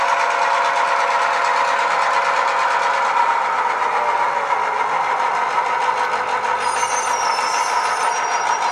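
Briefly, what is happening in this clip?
Sound decoder in a model Irish 141 class diesel locomotive playing an ESU HiFi American EMD diesel engine sound through a bass-enhanced speaker, the engine running steadily as the loco creeps along.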